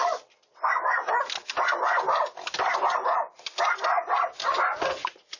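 A dog barking over and over, in a quick run of short barks that starts about half a second in.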